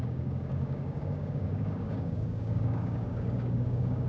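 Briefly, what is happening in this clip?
Trawler yacht's diesel engine running under power as the boat maneuvers to set its anchor.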